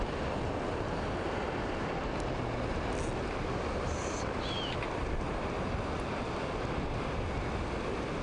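Steady rushing of wind on the microphone and sea surf below rocky cliffs, with a gusty low rumble. A brief high falling chirp sounds about four and a half seconds in.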